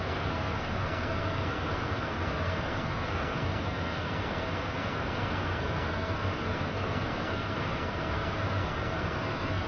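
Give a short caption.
Steady cockpit noise of a Beechcraft Premier 1A business jet at cruise: a continuous rush of air with a low hum and a thin steady whine, unchanging throughout.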